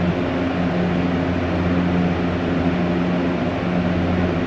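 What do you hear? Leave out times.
Electric fan running steadily: an even rush of air over a low motor hum.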